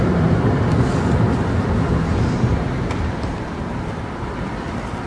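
Car driving, heard from inside the cabin: a steady low road-and-engine rumble that eases off somewhat over the last couple of seconds.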